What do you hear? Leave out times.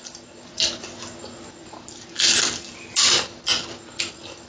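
Close-up wet chewing and lip smacks of a person eating rice and fried fish by hand.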